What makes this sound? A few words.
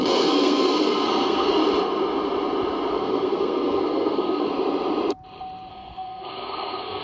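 CB radio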